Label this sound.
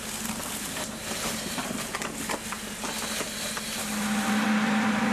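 angle grinder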